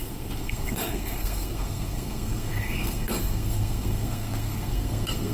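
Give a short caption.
Metal spoon clinking against a small ceramic bowl while a child scoops his breakfast.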